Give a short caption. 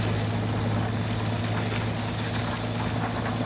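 Rotary snow plow working through deep snow.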